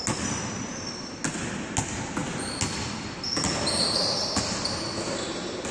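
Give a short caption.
A basketball bouncing on a hard indoor court as it is dribbled, with sharp thuds at uneven intervals, about eight in all.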